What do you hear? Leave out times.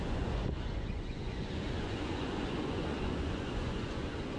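Surf breaking and washing up a sandy beach, a steady wash of noise, with wind rumbling on the microphone.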